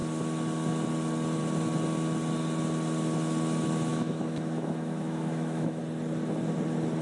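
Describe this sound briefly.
A boat engine runs loud and steady with the boat under way.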